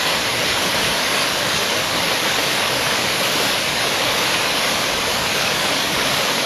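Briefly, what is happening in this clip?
Waterfall and cascade of a canyon creek pouring over rock slabs into a pool: a steady, even rush of water that doesn't change.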